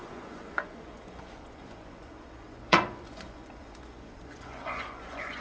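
A small cast iron skillet set down on the steel top of a flat-top griddle with a single sharp clank about three seconds in, after a light clink about a second in.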